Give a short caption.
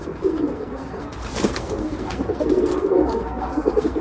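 Domestic pigeons cooing in a loft, low rolling coos following one another without a break, with a few faint clicks among them.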